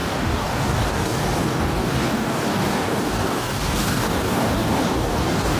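Small sea waves washing steadily onto a sandy beach, with wind on the microphone.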